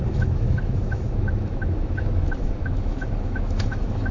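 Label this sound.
turn signal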